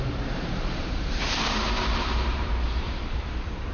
vaison la romaine, roman church
Inside the silent atmosphere of the historical church Notre-Dame de Nazareth de Vaison-la-Romaine.
international village scapes - topographic field recordings and social ambiences